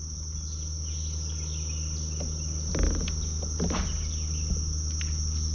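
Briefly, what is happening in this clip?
Insects calling in a steady high-pitched chorus over a steady low hum, with a handful of short knocks scattered through.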